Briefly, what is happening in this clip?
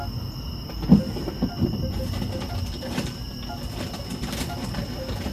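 Night insects trilling steadily in two high, unbroken tones.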